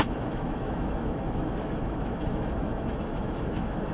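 Steady rumble of a truck cruising at highway speed, heard from inside the cab: engine and tyre noise. A single sharp click sounds a fraction of a second in.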